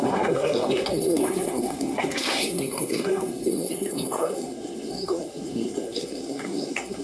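African elephants drinking at a waterhole: water splashing, trickling and dripping as they draw it up with their trunks and pour it into their mouths, in many small irregular splashes.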